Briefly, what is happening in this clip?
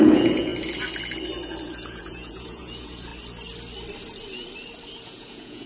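Dolby Atmos demo soundtrack effects.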